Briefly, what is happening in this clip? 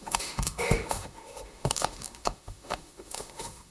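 Glitter slime being squeezed and kneaded by hand: a run of irregular small crackles, clicks and plops as it is pressed and pulled.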